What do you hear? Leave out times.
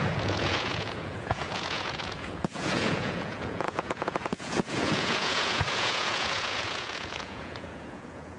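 Aerial fireworks going off.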